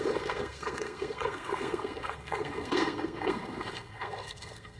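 Water splashing and sloshing as bare feet wade through shallow floodwater, with one sharp slap just before three seconds in.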